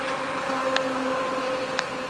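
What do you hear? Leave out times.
NJ Transit diesel commuter train led by an Alstom PL42AC locomotive running on the line.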